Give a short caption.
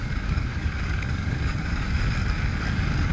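Honda NC700X motorcycle's parallel-twin engine running at a steady road speed, with wind rushing over the camera; the level swells and eases slightly as the rider works through the bends.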